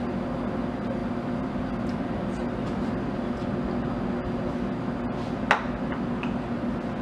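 A metal spoon clinks sharply against a bowl once at the start and again about five and a half seconds in, with a few fainter ticks between. A steady low hum runs underneath.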